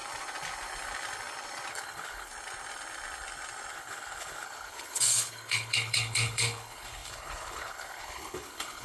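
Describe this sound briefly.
Hand torch flame hissing steadily while molten solder is brushed out to tin the back of a sterling silver overlay.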